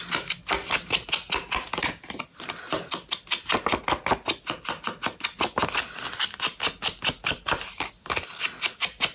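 Ink blending tool with a round foam head dabbed again and again against the edges of a paper journaling card to ink them, quick irregular taps about five a second.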